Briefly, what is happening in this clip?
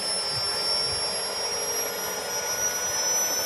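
Small turbojet engine spooling up: a high whine climbing steadily in pitch over a rushing noise that grows louder.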